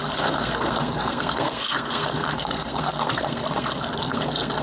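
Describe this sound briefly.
Thick chicken curry bubbling as it simmers in a metal pot, with a metal ladle stirring it and clicking against the pot now and then.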